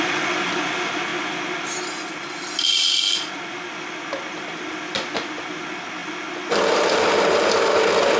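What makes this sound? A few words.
coffee grinder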